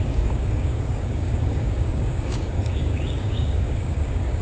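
Outdoor background noise: a steady low rumble, a single sharp click about two and a half seconds in, and a few short bird chirps soon after.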